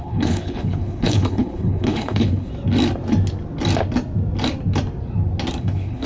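Hand socket ratchet clicking in short strokes, about one a second, as it tightens the axle nut of a compressor's wheel.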